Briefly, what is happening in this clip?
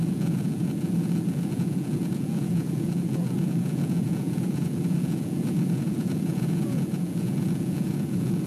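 Steady cabin roar of a Boeing 777-200 airliner in flight, heard from a window seat over the wing: engine and airflow noise as a deep, even rumble that does not change.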